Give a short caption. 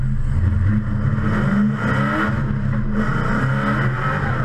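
LS2 V8 in a Nissan 350Z heard from inside the cabin, revving up and down again and again under throttle while drifting, with tyre squeal wavering over the engine.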